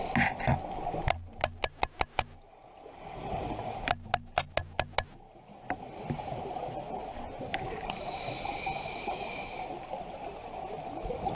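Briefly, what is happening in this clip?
Underwater ambience heard through a dive camera's housing.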